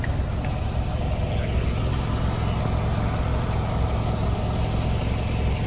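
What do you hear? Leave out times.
Steady engine and road noise inside a moving car's cabin: a low, even drone under a constant hiss.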